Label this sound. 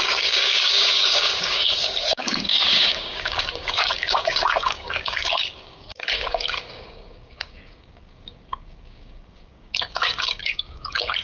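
water pouring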